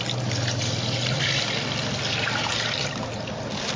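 Thin coconut water pouring in a steady trickle from a plastic bag into a large metal pot of curry.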